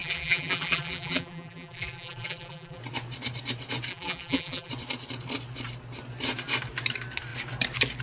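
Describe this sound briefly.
A small hand tool scraping and rubbing along the corroded metal midframe of a water-damaged Vivo Y91 phone, scrubbing off corrosion in quick, continuous strokes. A steady low hum runs underneath.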